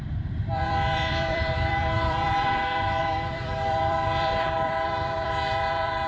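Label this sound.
freight train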